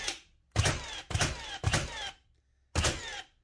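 Milwaukee M18 Fuel brushless cordless 30-degree framing nailer firing nails into a wooden stud in triple-shot mode with the trigger held down: six sharp shots in quick succession, each followed by a short falling whine.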